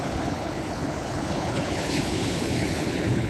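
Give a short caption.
Baltic Sea surf breaking on the shore.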